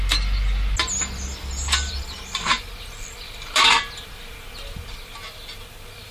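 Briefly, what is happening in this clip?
A handful of separate knocks and scrapes of a sheet-metal blade being worked against a wooden stump.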